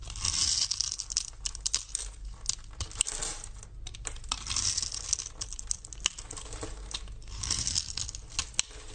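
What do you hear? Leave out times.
Utility-knife blade cutting into a hard, dry bar of soap scored into a grid, with repeated crisp crunching and crackling strokes as small cubes and flakes break off.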